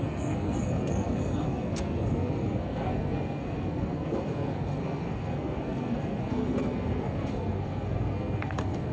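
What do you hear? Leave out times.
Steady dining-hall background noise: a constant rumbling hum with a murmur of voices, broken by a few sharp clinks of metal serving utensils.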